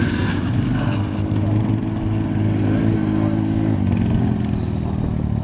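ATV engine running with a steady low drone, its pitch dropping slightly about three and a half seconds in.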